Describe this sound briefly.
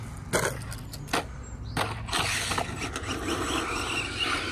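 Electric RC truck driving on a dirt track.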